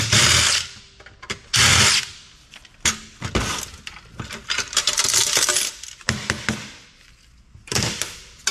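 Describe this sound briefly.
Cordless driver run in short whirring bursts to back screws out of a sheet-metal chassis, between many clicks and clinks of screws and metal parts.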